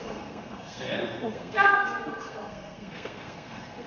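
Talk, with one short, loud call about two seconds in.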